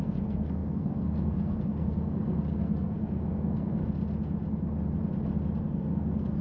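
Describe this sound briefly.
Running noise inside a JR Hokkaido KiHa 183 series diesel railcar on the move.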